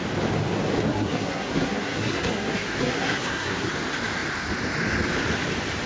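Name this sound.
thunderstorm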